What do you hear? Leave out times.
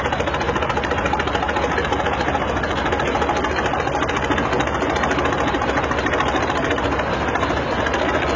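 Vintage farm tractor engines running, with a fast, even knocking beat.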